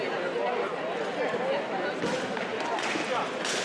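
Voices talking throughout, with three sharp knocks of blows landing on steel armour and a wooden shield, the first a little after two seconds in, then at about three seconds and just before the end.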